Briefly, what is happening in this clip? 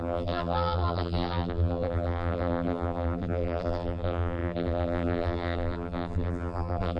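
Voices calling out in a large hall over steady background chatter and low rumble.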